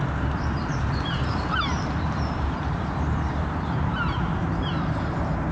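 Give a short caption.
Small birds chirping and calling again and again over a steady rush of wind on the microphone.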